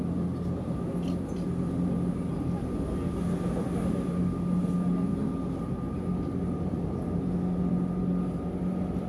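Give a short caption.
Athens Metro Line 1 electric train running at steady speed, heard from inside the carriage.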